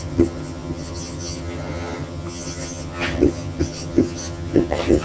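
Dry-erase marker writing on a whiteboard: a few drawn-out squeaky strokes in the first half, then a quick run of short, sharp strokes and taps of the tip against the board in the second half.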